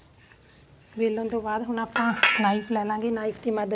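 A woman speaking from about a second in, with a brief metallic clink of a knife against a steel plate partway through.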